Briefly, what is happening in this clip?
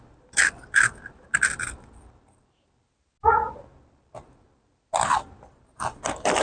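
A child biting and chewing a crunchy breadstick snack.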